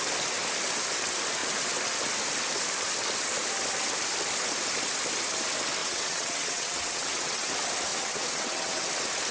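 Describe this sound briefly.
Sustained, dense audience applause, steady in level throughout.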